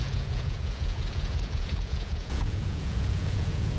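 Steady low rumble with hiss on a 1930s film soundtrack, with one sharp click about two and a half seconds in.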